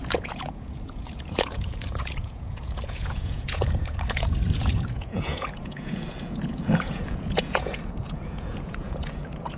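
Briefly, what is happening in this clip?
Wet mudflat mud being dug out by hand: irregular squelches, slaps and sloshing of mud and seawater as a burrow is opened to reach a mud octopus.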